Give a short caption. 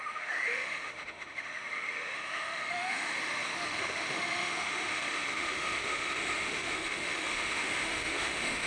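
Radio-controlled car running, heard from its onboard camera.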